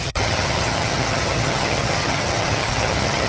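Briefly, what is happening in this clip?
Rushing mountain creek.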